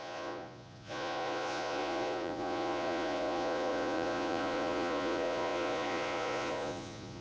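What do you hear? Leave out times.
Diesel freight locomotive's air horn sounding a series of blasts.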